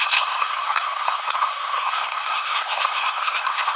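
Small gloss foam roller rolling wet two-pack paint over a car panel: a faint, sticky crackle of many tiny pops, with one sharper click about a second in.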